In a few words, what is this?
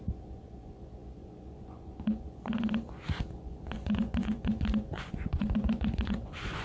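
clicks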